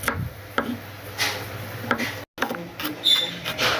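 Kitchen knife slicing shallots on a wooden cutting board, knocking about twice a second. After an abrupt break, a metal pot knocks with a brief ringing clink.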